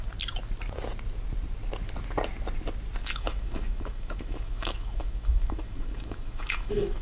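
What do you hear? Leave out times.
Close-miked eating sounds of a person chewing fried galunggong (round scad): wet mouth clicks and crisp crunches that come irregularly.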